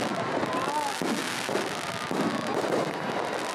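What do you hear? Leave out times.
Fireworks display going off in quick, irregular succession: sharp bangs and crackles of rockets and bursting aerial shells, with the voices of the watching crowd underneath.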